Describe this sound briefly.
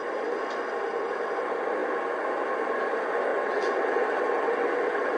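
Lionel Legacy RailSounds diesel engine sound of a pair of model GE AC6000CW locomotives, a steady engine drone with a light hiss coming from the stationary models' speakers.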